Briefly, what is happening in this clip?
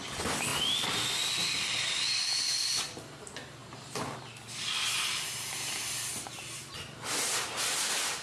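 Breath blown into a rubber balloon in long hissing puffs, one after another.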